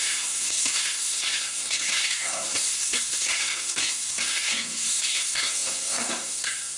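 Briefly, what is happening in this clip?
Chopped onion, carrot and celery sizzling in olive oil in a copper pot, with a utensil scraping and knocking against the pot as they are stirred.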